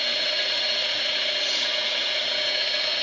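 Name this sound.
lathe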